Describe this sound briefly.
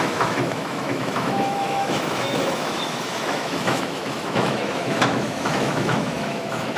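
Heavy diesel vehicles running at an industrial rail yard and crossing.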